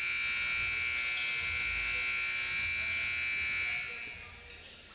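Basketball scoreboard buzzer sounding one steady buzzing tone for about four seconds, starting abruptly and dying away near the end.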